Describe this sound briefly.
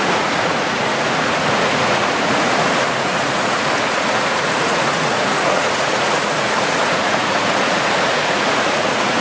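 Shallow mountain creek rushing steadily over rocks and small riffles.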